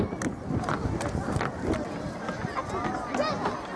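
Distant, indistinct voices of players and onlookers calling out across an open playing field, with a run of wavering calls about two and a half to three and a half seconds in and scattered sharp clicks throughout.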